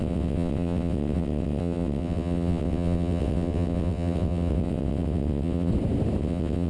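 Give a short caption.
BMW R1200GS flat-twin engine running while the motorcycle rides along at road speed, heard from a camera mounted on the bike under a heavy rush of wind over the microphone.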